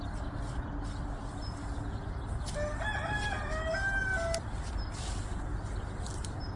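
A rooster crows once, starting about three seconds in and lasting about two seconds.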